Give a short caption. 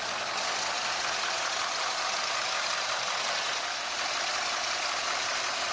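1981 Ford F100's 5.0-litre carbureted V8 idling steadily under the open hood as it warms up, having just been started after sitting unused a long time.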